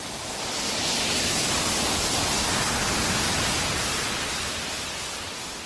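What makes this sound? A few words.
rushing noise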